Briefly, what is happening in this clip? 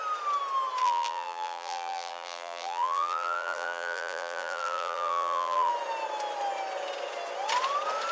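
Police car siren on a slow wail, heard inside the moving squad car: each cycle rises quickly.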